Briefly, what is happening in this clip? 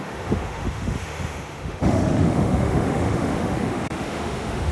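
Sea waves washing in with a steady rushing noise, and wind buffeting the microphone.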